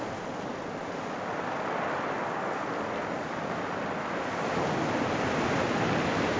Soundscapes > Nature
Closer Ocean Waves on Pebbly Beach - Iceland (loop)
Recorded at Djupalonssandur Beach in Iceland with my Tascam X6. Very light EQ applied. Loops seamlessly. In the same alcove as the previous recording, but for this one I got right up next to the water to better capture the frothy sound of the water receding over the black pebbles. Had more wind to deal with and chop out in processing but overall I think this sounds a little nicer.
snaefellsnes, shore, breaking-waves, loop, seashore, Portacapture, wave, relaxing, rocky, ambience, X6, crashing, ambient, beach, seaside, pebbly, frothy, pebble, field-recording, coast, windy, nature, Tascam, sea, ocean, iceland, water, waves, surf, Djupalonssandur